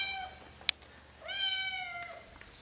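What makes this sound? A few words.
cat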